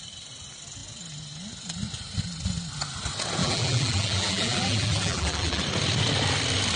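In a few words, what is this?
miniature train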